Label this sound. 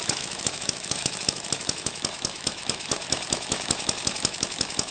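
model engine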